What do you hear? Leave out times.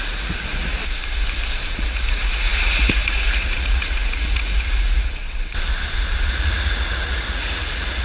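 Wind buffeting the microphone over the rush of water along a sailing yacht's hull.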